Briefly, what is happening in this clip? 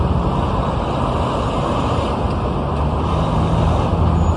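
Busy city street traffic heard from above: a steady hum of cars and trucks.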